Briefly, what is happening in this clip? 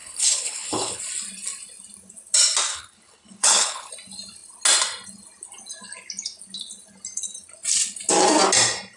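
Sharp clinks of a metal spoon against a metal cooking pot as rice goes into boiling water, about eight knocks spread out.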